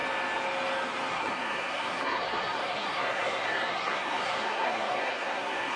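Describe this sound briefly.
DeWalt table saw running steadily while ripping mahogany, its tone wavering slightly as the wood is fed through.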